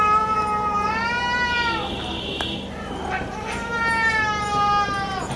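Domestic cat giving two long, drawn-out meows, each about two seconds long, the second starting about three and a half seconds in.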